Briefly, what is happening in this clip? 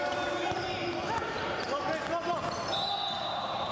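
A basketball game on a hardwood gym floor: the ball bouncing, many short high squeaks, and players' voices, all echoing in a large hall.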